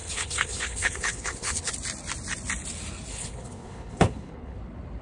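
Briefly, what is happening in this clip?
Hand-twisted salt grinder cranked over food.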